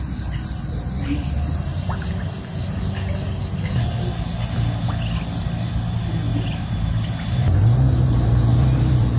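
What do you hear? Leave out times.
Insects chirring in a steady, high-pitched chorus.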